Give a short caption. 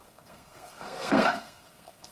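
A plastic optical-drive caddy being handled.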